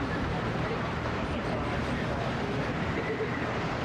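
Flying Turns bobsled coaster cars rolling through a wooden trough, a loud, steady rumble as the train passes, with voices over it.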